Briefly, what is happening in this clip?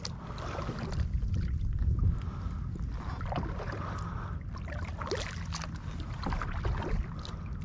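Kayak paddle strokes in the water, with splashes, drips and irregular knocks and scrapes of the paddle against the plastic hull, over a steady low rumble.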